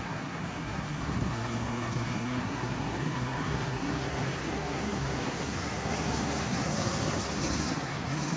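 Steady road traffic noise from nearby city streets, a low hum of passing vehicles that swells a little from about one and a half seconds in.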